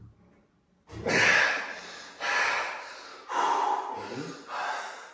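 Four forceful, breathy exhales about a second apart from a man straining through reps on a chest fly machine.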